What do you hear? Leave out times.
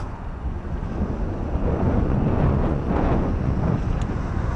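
Road traffic on a busy road close alongside, a steady rumble of cars with a couple of louder swells as vehicles pass.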